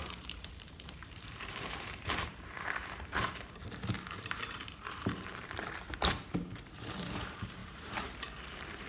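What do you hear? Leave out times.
Glossy slime mixed with foam beads and sequins being squeezed and kneaded by hand, giving an irregular stream of crackling, clicking and popping.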